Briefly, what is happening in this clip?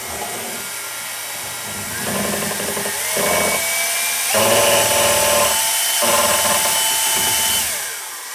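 Handheld power drill spinning a paddle mixer to stir epoxy resin in a plastic mixing bucket.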